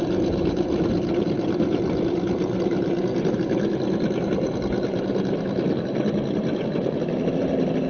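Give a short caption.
Radio-controlled scale rock crawler running, a steady motor-and-gear whir as it climbs over rocks. The first part is uneven, with several sharp knocks.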